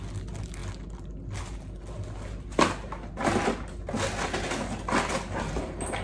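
Plastic packaging crinkling and rustling as parts are handled in a plastic storage tub, in several short stretches, with one sharp knock about two and a half seconds in.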